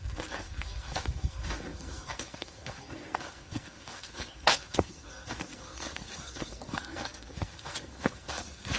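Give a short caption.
Footsteps on a sandy, rocky trail at a walking pace: a steady run of irregular short scuffs and clicks.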